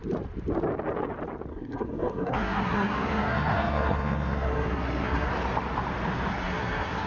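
Wind rumbling on the microphone of a camera riding on a moving bicycle, then about two and a half seconds in, steady road-traffic noise with a low engine hum at a street crossing.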